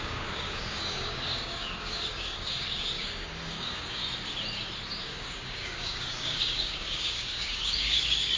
Guangfu Rd., Central Dist., Taichung City - Bird shop
Bird shop, Traffic sound
Central District, Taichung City, Taiwan